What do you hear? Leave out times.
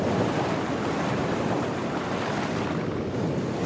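Sea surf.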